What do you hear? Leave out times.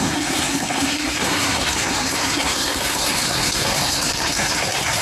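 Thin, watery engine oil from a Murray riding mower's crankcase drain pouring and splashing steadily into a plastic container. The oil is mostly gasoline, flooded into the crankcase past the carburetor.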